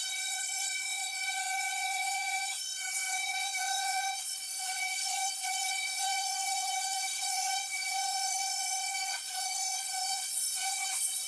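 Oscillating multi-tool cutting into a door jamb: a loud, steady, high-pitched buzz that dips briefly a few times as the blade is worked into the wood to recess the jamb for a switch box.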